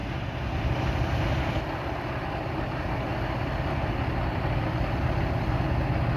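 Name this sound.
fire engine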